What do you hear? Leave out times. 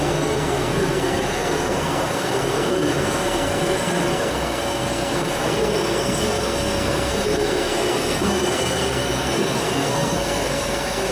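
Hardinge Quest GT27 CNC gang lathe running under power.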